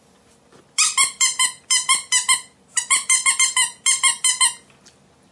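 Plush koala toy squeaking as its belly is pressed by hand: four quick runs of short, high squeaks, starting about half a second in.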